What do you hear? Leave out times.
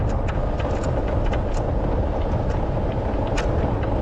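Riding a bicycle: a steady rushing noise of wind and tyres on the path, with frequent sharp crackling clicks and rattles.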